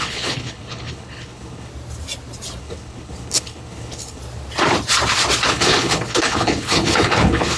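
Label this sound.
embroidery hoop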